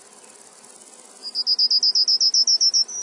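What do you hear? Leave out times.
Insect chirping.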